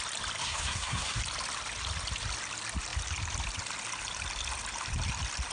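Water running and trickling over the small ragstone falls of a garden pondless stream, a steady splashing with irregular low bumps on the microphone.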